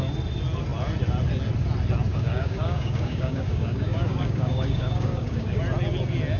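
Steady low engine rumble of road traffic under a crowd of people talking.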